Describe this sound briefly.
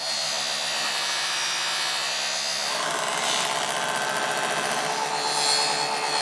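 Bench grinder grinding a metal part of an airsoft gun held against its wheel.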